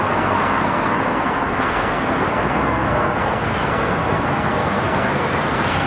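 Double-decker buses' engines running in a covered bus station, a steady, unbroken noise.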